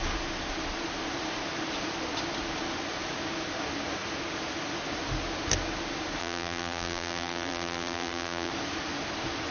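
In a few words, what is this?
noise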